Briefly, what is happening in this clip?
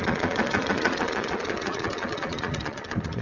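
Mahindra Yuvraj tractor's single-cylinder diesel engine idling up close after a remote start, a rapid, even knocking beat.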